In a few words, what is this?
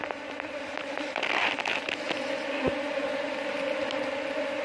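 honeybee swarm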